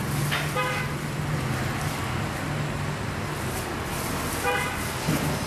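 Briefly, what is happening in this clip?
Passing road traffic with a steady engine hum.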